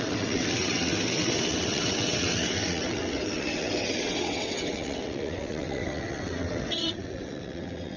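ATR 72 turboprop engines winding down, a steady rush under several high whines that slowly fall in pitch. About six and a half seconds in, a car horn gives one short beep.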